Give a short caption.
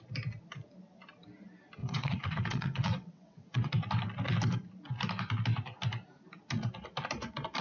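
Typing on a computer keyboard.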